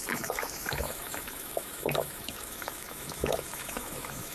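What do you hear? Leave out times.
A person gulping a drink from a can.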